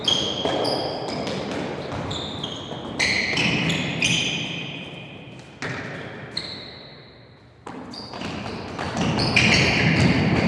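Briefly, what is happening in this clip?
Basketball sneakers squeaking on a court floor: many short, high squeaks, some sliding up or down in pitch, over dull thuds of feet and play. There is a short lull late on before the squeaking picks up again.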